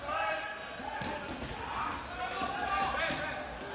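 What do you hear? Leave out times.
Players and spectators talking and calling out, echoing in a gymnasium, with a few rubber dodgeballs bouncing on the hardwood floor.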